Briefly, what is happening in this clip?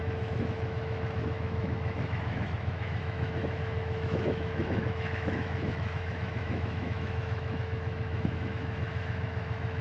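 Aurizon 2800-class diesel locomotives hauling a freight train past: engines running with a steady low throb and a thin constant whine.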